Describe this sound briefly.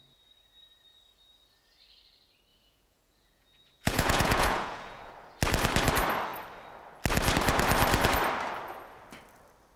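Egyptian Port Said submachine gun, a licence-built copy of the Carl Gustaf M/45 'Swedish K', firing 9mm in three short fully automatic bursts at about 600 rounds a minute.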